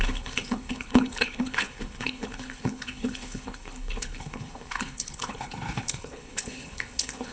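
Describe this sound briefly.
Close-miked wet eating sounds of raw oysters being chewed and slurped: a dense, irregular run of squishy clicks and smacks.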